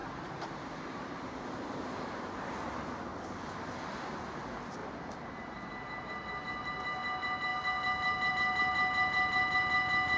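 Level crossing warning bells start ringing about five and a half seconds in, a rapid, steady ringing that grows louder, signalling an approaching train. Before that only a steady background noise is heard.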